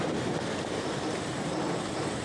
Užpaliai, Lithuania, inside of old farm
Grand wind play inside of old farm building